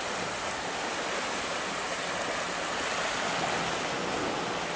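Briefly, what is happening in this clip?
Ocean surf breaking on a rocky shore.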